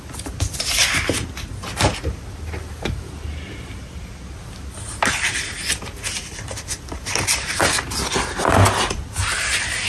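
Sheets of paper rustling and sliding as they are handled and laid over a plastic LED light board, in several short bursts, with one sharper knock about eight seconds in.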